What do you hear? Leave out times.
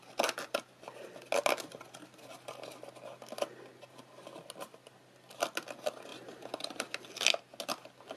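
Cardstock box and thin metallic ribbon rustling and scraping under the hands as the ribbon is pulled to draw the box top closed.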